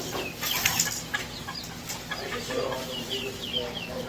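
Birds chirping and calling, with short repeated chirps throughout. A few light clicks in the first second come from the wire grid panels being handled.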